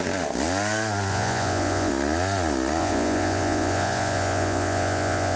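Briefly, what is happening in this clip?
Two-stroke chainsaw running loud and continuously while cutting into a large log, its engine speed wavering under load.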